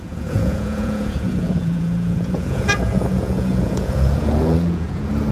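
Classic saloon car's engine accelerating as it pulls away, its pitch rising in steps through the gears, with one very short horn toot about halfway through.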